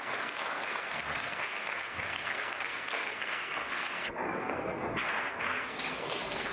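Audience applauding, a steady clapping that sounds briefly duller about halfway through.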